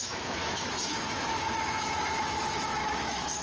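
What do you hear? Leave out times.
Loaded coal hopper cars of a freight train rolling past close by: a steady rumble and hiss of steel wheels on rail, broken by repeated clacks at the rail joints.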